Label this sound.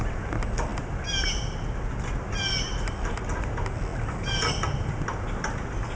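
animal calls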